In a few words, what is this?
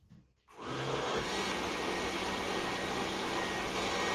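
blender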